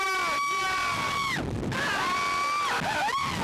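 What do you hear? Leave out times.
Thrill-ride riders screaming.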